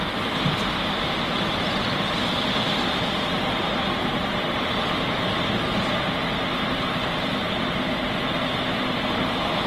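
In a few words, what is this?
car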